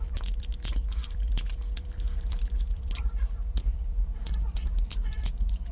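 Small screwdriver working tiny screws out of a plastic trail-camera housing: light metal clicks and scrapes, over a steady low hum.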